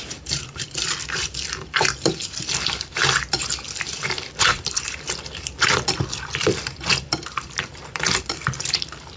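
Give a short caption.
Fingers pressing into golden slime packed with small jelly beads, making a run of soft crackles. After a short break, hands kneading and squeezing a glossy blue slime, with louder, denser crackling pops.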